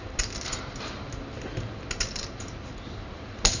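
Poker chips clicking against one another as chips are handled and pushed out to call, in scattered light clicks with one sharper, louder clack a little before the end.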